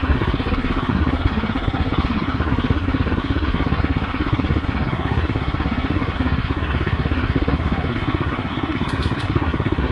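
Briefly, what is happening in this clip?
The gas engine of a Woodland Mills bandsaw mill running steadily at an even speed.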